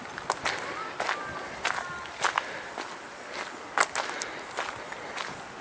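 Footsteps on the gravel and dirt of a disused railway bed, walking at a steady pace of about two steps a second.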